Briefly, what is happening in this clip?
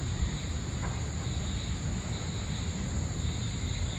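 Insects chirping at dusk, a steady high trill with rhythmic pulsing chirps below it, over a low steady rumble.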